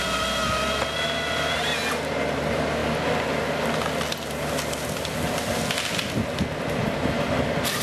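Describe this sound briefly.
Forestry harvester at work: its diesel engine and hydraulics run under load.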